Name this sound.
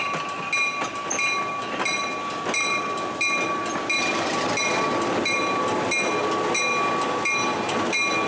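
train horn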